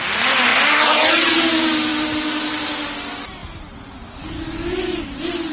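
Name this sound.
quadcopter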